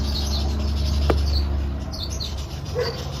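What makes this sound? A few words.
bird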